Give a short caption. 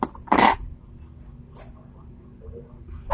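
A dog barking in short bursts.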